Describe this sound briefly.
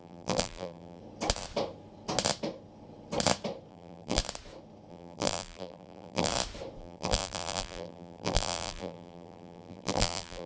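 MIG welder filling holes in a steel panel with short welds.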